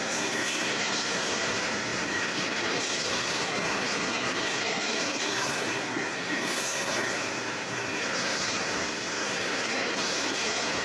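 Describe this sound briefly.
Double-stack container train's well cars rolling past at close range: a steady loud rumble and rattle of steel wheels on rail.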